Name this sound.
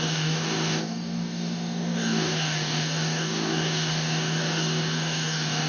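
bench grinder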